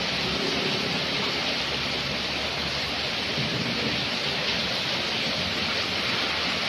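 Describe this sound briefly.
Heavy rain pouring steadily onto a flooded street and awning.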